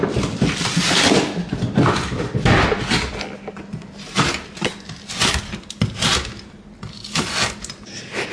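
Chef's knife chopping frozen spring onions on a plastic cutting board: irregular sharp knocks, some in quick runs of two or three.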